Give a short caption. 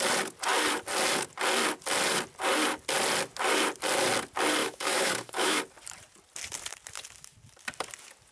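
Homemade pocket survival chainsaw, a length of chainsaw chain with webbing handles at each end, pulled back and forth by hand through a dead log.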